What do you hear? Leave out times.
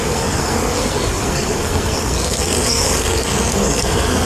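Honeybees buzzing, a faint, steady hum from the colony in an opened nuc box.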